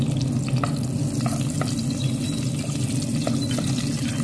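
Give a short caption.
Sliced red onions sizzling in hot oil in a nonstick pot, stirred with a wooden spatula that clicks and scrapes against the pot now and then. A steady low hum runs underneath.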